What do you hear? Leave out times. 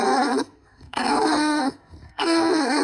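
English bulldog vocalizing.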